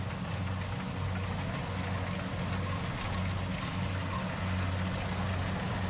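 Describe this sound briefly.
Engine of farm machinery running steadily: a deep, even hum under a wide hiss of machine noise.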